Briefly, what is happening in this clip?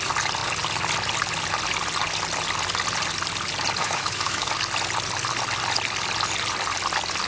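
Water from a pump hose running steadily down an aluminium gold sluice box, washing dirt over the riffles.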